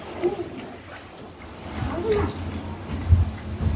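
A dog eating from a metal food bowl, with a few sharp clicks and two brief vocal sounds about half a second and two and a half seconds in. A low rumble runs through the second half.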